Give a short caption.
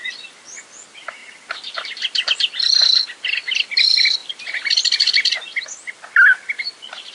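A mix of small arid-scrub birds singing and calling: high chirps and whistled notes with fast rattling trills, coming in bursts with short lulls.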